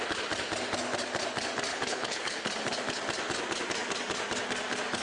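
Staple gun firing in quick succession, about six shots a second, driving 3/4-inch staples through plywood underlayment into the subfloor, over a steady running noise.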